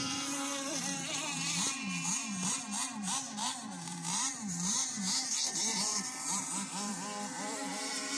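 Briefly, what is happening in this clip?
Several nitro RC racing boats' small two-stroke glow engines running at high revs, their tones overlapping.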